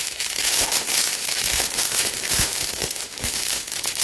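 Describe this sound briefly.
Clear plastic packaging of a diamond-painting kit crinkling as it is handled: a dense crackle with many small clicks, easing off for moments now and then.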